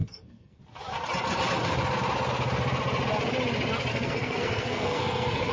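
A small boat's engine opening up about half a second in, then running steadily as the boat gets under way, with wind buffeting the microphone.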